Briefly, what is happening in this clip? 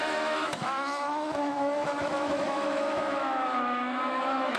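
Fiat 131 rally car's four-cylinder engine revving hard, its pitch climbing and dropping as the driver lifts, changes gear and accelerates away.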